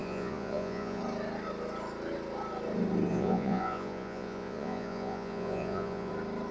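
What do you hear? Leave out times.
Mini excavator engine running steadily, with its hydraulics at work as the arm moves through brush.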